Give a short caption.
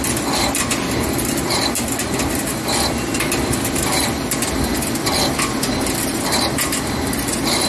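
Hankook CNC lathe turning an alloy cast steel coupling: continuous cutting noise with many small crackling ticks of chips breaking off the insert.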